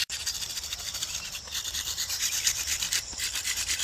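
A black drawing stick scraping on a concrete road surface in quick, repeated back-and-forth shading strokes.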